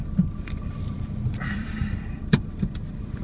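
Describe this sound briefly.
Car cabin noise while driving.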